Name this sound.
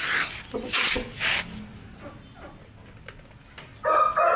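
rooster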